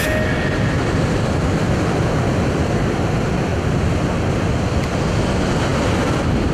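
Steady rushing outdoor wind, with the low rumble of wind buffeting the microphone.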